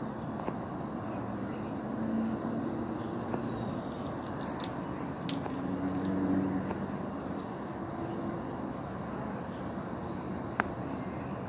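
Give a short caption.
A steady, high-pitched chorus of insects.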